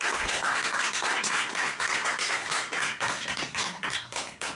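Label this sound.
applause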